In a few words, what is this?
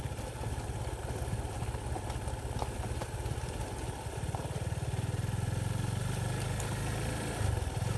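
vehicle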